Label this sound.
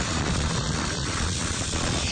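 zip line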